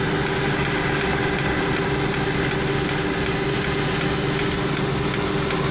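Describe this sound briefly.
Car engine idling with a steady low hum, under an even hiss of rain and water.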